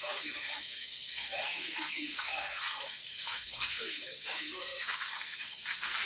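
Kitchen tap running steadily, water pouring into the sink with a constant hiss, and a light knock near the end.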